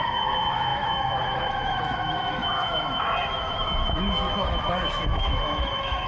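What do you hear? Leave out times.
Fire alarm sounding a steady high tone.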